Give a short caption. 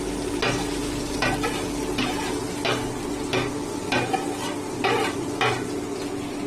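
Chopped onions sizzling in hot oil in an iron kadhai, with a metal spatula clinking and scraping against the pan as they are stirred: repeated sharp clinks over a steady frying hiss.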